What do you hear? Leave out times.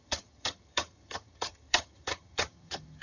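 A tarot deck being overhand-shuffled by hand.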